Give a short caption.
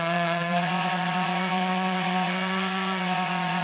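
Stihl MS 661 C two-stroke chainsaw running at high revs while cutting through logs. Its engine pitch sags several times as the chain bites into the wood and climbs back between cuts.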